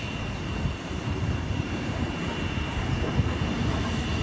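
Steam locomotive standing on a turning turntable, giving a steady rumble and hiss, with a thin high steady whine throughout.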